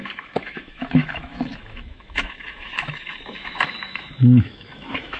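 Live crabs and a hand rummaging in a plastic bucket: scattered sharp clicks, knocks and scrapes of shell on plastic. A short murmur of voice comes a little past four seconds in.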